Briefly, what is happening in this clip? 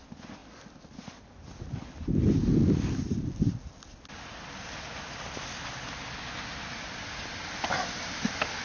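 Steady low rumble of wind on the microphone and bicycle tyres on a wet, slushy road while riding.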